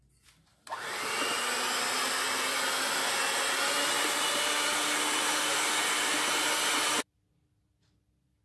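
Hand-held electric beater running in a steel bowl of thick cake batter: a steady motor whir with a hum, starting about a second in and cutting off abruptly near the end.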